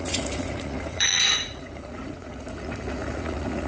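Mustard seeds and asafoetida sizzling in hot oil in a small iron tempering ladle, with a sharp metal clink that rings briefly about a second in.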